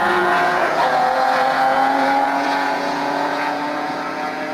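Drag-racing cars at full throttle down the strip, engines loud; the engine note drops about a second in, then climbs steadily.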